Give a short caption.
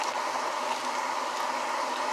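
A pot of pinto beans simmering on the stove: a steady hiss with a few faint ticks.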